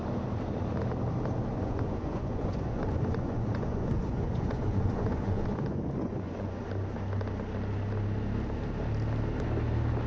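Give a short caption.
Audi TT's engine and tyre/road noise heard from inside the cabin while driving on a race circuit, the engine note shifting up and down in pitch several times with throttle and gear changes, with some wind noise.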